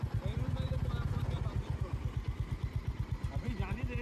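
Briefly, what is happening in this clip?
Motorcycle engines idling close by.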